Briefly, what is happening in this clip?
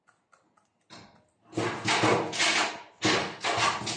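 Roundhead gamefowl pecking grain off a cloth-covered table.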